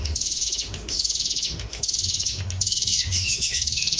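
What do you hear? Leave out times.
Caged hill prinia (ciblek gunung) singing.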